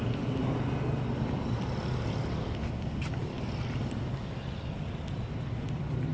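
Steady low engine hum over a noisy background, with a few faint ticks.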